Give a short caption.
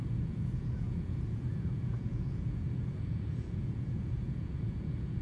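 Steady low rumble of a jet airliner in cruise flight, heard from inside the passenger cabin: engine and airflow noise.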